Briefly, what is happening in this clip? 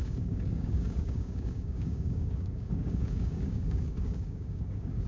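Steady low rumble of a car driving, heard inside the cabin: engine and tyre road noise, with a few faint ticks.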